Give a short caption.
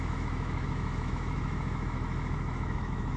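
Heavy diesel engine of earth-moving machinery running at a steady, low, even note.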